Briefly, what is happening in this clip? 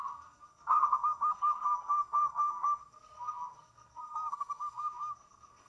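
Zebra dove (perkutut) calling over and over: bursts of rapid, trilled cooing, some phrases dropping to a lower closing note, with short pauses between.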